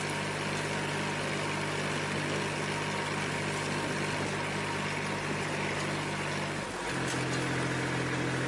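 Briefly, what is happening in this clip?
Tractor engine running steadily while driving a rotary hay rake through cut hay, with a fast regular pulse in its note.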